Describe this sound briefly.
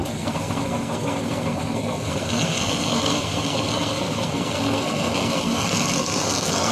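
A 1957 DoAll 16-inch metal-cutting bandsaw running at its slow gear speed and sawing through a piece of wood.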